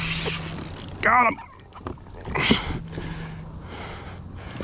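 Water splashing and churning at the surface as a big barracuda strikes a surgical-tube lure, followed about a second in by a short, excited wordless shout. Another brief loud burst comes near the three-second mark, and a few sharp clicks come near the end.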